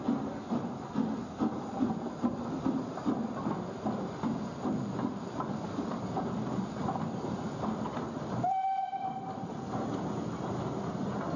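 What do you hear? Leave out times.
Steam-hauled train on the move.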